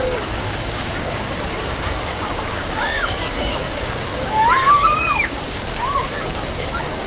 La Villette, Paris, France - Kids playing in the Fountain
Fontaine place de la Rotonde de la Villette, Paris, (Jaurès)
Kids playing in the fountain on a hot summer day.